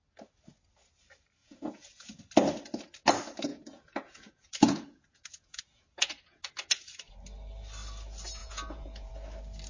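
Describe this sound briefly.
Irregular metallic clicks, clinks and knocks of timing gears and a wrench being handled at the front of a VW EA888 2.0 TSI engine.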